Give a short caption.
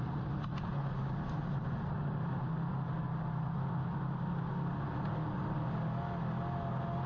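Street stock race car engine running hard on track, its note rising and falling in pitch as it laps.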